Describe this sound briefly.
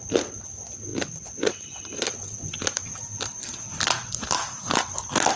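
Pieces of half-roasted grey clay, roasted crisp, cracking and crunching as fingers press and snap them in a bowl.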